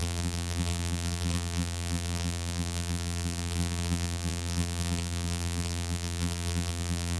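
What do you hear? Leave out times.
Steady low electrical hum with faint steady whine tones and hiss, unchanging throughout: the background noise of the recording, with no other sound.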